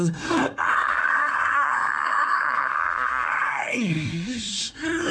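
A man's unaccompanied singing voice, in a nu metal style. He holds a sung note for about a second, then lets out a harsh, raspy scream for about three seconds that falls in pitch at the end, and is singing again just before the end.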